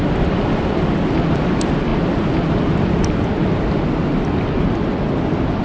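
Wind and rain at a lake: a steady rushing noise, heaviest in the low range, with a few faint, sharp ticks.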